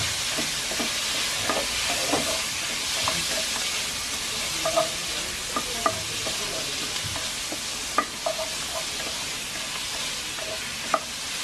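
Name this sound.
frying food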